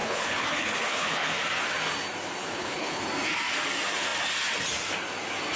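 Canister vacuum cleaner running: a steady motor hum under a loud rushing hiss of air that swells and eases a few times.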